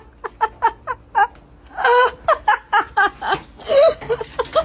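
A person laughing in quick, repeated bursts, with a longer, louder laugh about two seconds in.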